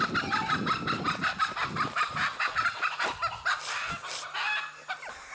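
A flock of chickens clucking in a rapid, dense run of calls that thins out after about two and a half seconds.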